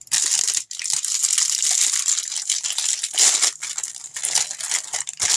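Clear plastic bag crinkling and rustling as it is pulled open by hand, in dense irregular rustles for several seconds.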